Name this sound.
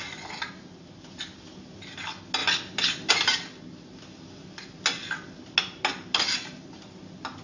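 spoon in pan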